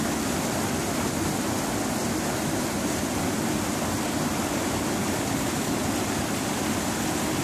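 Water pouring over a dam gate and crashing into the churning pool below: a steady, loud rush.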